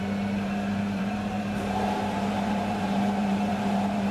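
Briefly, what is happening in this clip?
Beko front-loading washing machine running, its drum turning with a steady motor hum.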